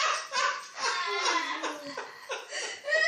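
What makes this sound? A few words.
laughter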